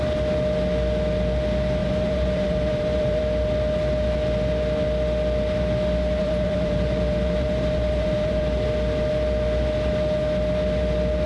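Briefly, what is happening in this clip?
Cabin noise of an Embraer E170 taxiing, heard from a window seat: its General Electric CF34 turbofans at taxi power and the cabin air system give a steady hum and rush of air with a steady whine over it.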